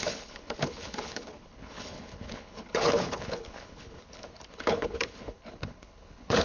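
Boots crunching in snow and several sharp knocks and thuds as a large, heavy piece of dug-up scrap metal is moved and set down.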